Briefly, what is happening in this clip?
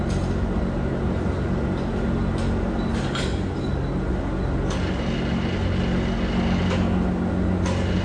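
Steady, loud hum of factory machinery with several steady tones, broken by intermittent metallic clanks and rattles of heavy steel mould-handling gear.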